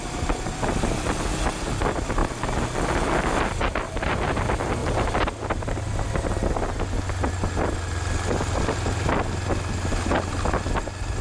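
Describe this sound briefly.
Kawasaki GPz250 Belt Drive's parallel-twin engine running steadily as the motorcycle rides along the road, with wind buffeting the microphone throughout.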